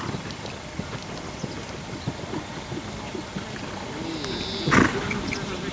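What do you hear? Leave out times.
A horse trotting on a sand arena, its hoofbeats soft and dull, under a low murmur of distant voices.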